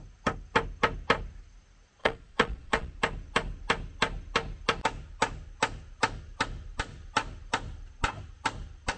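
Repeated blows of a tool on wood in a fast, even rhythm, about three a second: a run of five blows, a pause of about a second, then a long unbroken run.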